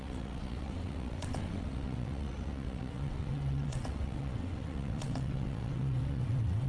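A few sharp computer clicks while files are selected and uploaded, two of them quick double clicks, over a low steady hum that grows louder near the end.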